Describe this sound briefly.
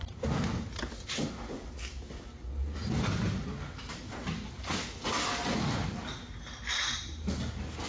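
A plastic bag of empty bottles rustling.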